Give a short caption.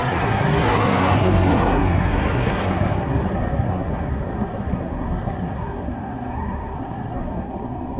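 Vehicles passing in turn.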